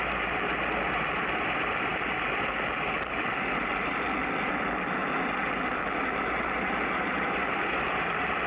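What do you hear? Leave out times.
Steady wind rush and road noise on the microphone of a vehicle moving at about 40 km/h, loud and unbroken.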